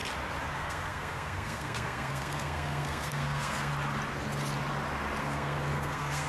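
A vehicle engine idling steadily with a low hum that grows a little louder about two seconds in, over general outdoor traffic noise.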